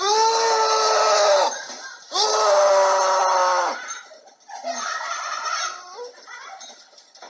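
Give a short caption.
A person screaming.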